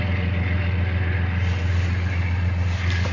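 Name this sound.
passenger train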